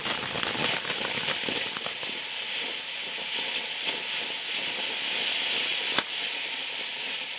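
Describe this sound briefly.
Dominator Jungle King, a 9-inch 'quiet' firework fountain, spraying sparks.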